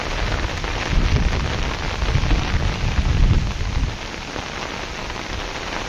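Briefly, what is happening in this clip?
Heavy rain pouring steadily.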